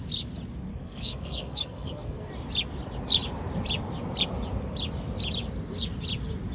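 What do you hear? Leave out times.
House sparrows chirping.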